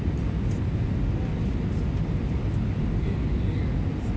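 Airliner cabin noise in flight: a steady low rumble from the engines and the air rushing past the fuselage, heard from inside the passenger cabin.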